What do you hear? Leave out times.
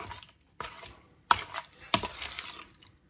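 A spoon stirring chicken pieces through a thick yogurt, black pepper and salt marinade in a plastic bowl.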